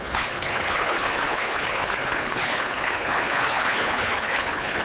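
Audience applauding, the clapping swelling within the first half-second and then holding at a steady level.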